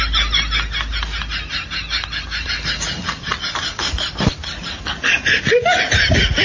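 Laughter: a quick, even run of short laughs, several a second, tailing off in the middle, then a few separate short sounds near the end.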